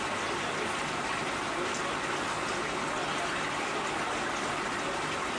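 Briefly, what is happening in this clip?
Steady, even background hiss with a few faint ticks.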